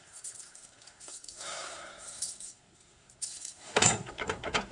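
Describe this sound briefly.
A large ring of metal keys jangling in several bursts, with clicks and scrapes as keys are tried in a door lock.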